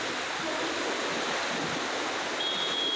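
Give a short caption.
Steady rush of water pouring through a river barrage.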